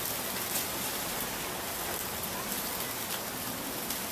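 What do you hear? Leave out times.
Casablanca Victorian ceiling fan running: a steady hiss with scattered faint ticks.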